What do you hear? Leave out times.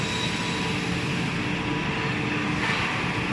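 Aluminium-profile handling conveyor and extrusion-line machinery running.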